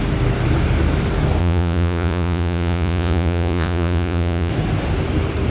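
Choppy high-tide sea water washing and splashing against stone seawall steps, in a steady rush, with wind rumbling on the microphone and a faint steady hum under it.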